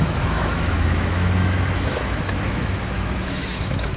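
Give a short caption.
Sweet potatoes set into a stainless steel bowl.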